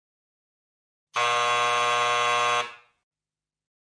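Electric doorbell buzzing once, a single steady buzz of about a second and a half that starts about a second in and stops with a short tail.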